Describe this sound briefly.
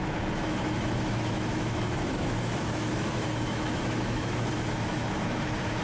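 Truck's engine and road noise inside the cab at highway speed, a loud steady drone.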